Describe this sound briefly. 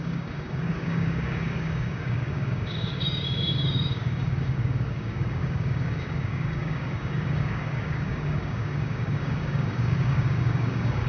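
Steady low rumble of road traffic.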